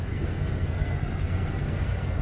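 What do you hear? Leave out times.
Semi-truck diesel engine running steadily at low revs, heard from inside the cab as the tractor-trailer creeps back against the dock.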